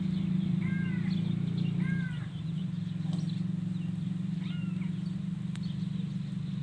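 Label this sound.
birds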